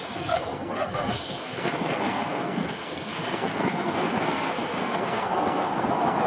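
Steady wind noise rushing over the microphone of a paraglider in flight.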